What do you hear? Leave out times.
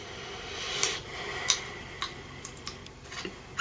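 In-shell sunflower seeds being cracked between the teeth and chewed: a faint scatter of small, sharp cracks and clicks.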